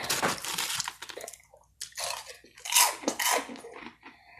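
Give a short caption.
A person chewing food close to the microphone, with irregular crunches and bites coming in uneven bursts.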